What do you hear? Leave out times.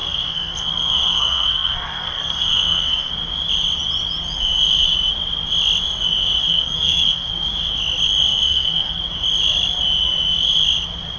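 Night ambience of crickets chirping: a steady high trill.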